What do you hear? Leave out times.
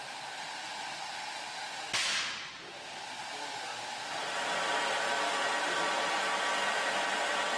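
Standing IV K narrow-gauge steam locomotive hissing steadily.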